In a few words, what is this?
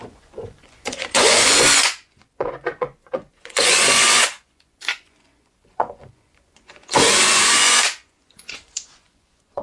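cordless drill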